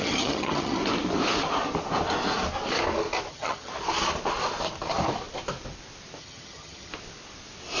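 Cardboard guitar box being opened: the lid scrapes and rustles against the box for about six seconds, with a few sharper scrapes, then the sound fades out.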